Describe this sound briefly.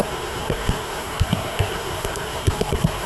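Typing on a computer keyboard: irregular keystroke clicks in small runs with short pauses, over a low steady hiss.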